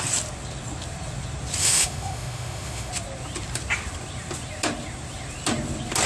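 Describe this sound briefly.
Scraping, clicks and knocks as a washing machine's back panel is handled and fitted back onto the cabinet.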